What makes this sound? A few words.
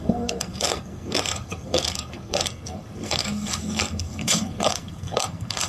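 chewing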